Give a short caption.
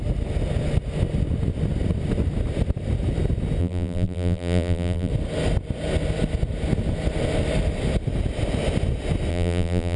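Steady wind rumble on the microphone of a moving BMW K1600GTL touring motorcycle, with the bike's inline-six engine running underneath.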